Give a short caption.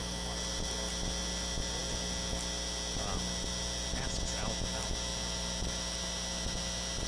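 Low, steady electrical mains hum from the sound system, with faint scattered clicks.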